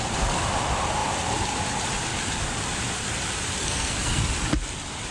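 Steady rushing noise with an uneven, gusty low rumble, as of wind on the microphone. It dips briefly about four and a half seconds in.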